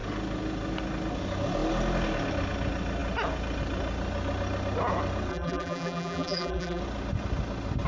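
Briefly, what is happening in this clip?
Vehicle engine idling steadily.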